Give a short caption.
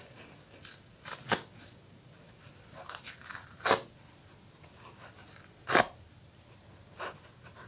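Fingers plucking and tearing yellow foam sponge away from the green scourer layer of a kitchen scrub sponge: short, scattered rips and crackles, sometimes in small clusters.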